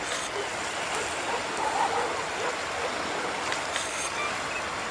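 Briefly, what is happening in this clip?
Distant, steady roar of a Boeing 737-800's CFM56 jet engines as the airliner rolls out along the runway after landing.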